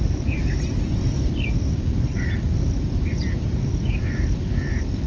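Outdoor rural ambience: a steady low rumble with scattered short bird chirps and a faint high insect buzz pulsing about twice a second.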